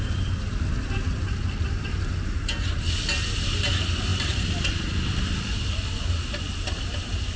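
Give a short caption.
Liver pieces and chopped tomatoes sizzling on a large flat tawa griddle.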